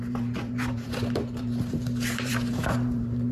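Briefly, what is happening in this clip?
Pages of a large softcover picture book rustling and crinkling as the cover is opened and a page turned.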